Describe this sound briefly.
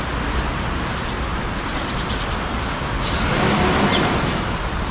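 Steady road traffic noise: the continuous rumble of engines and tyres from passing vehicles on a city street.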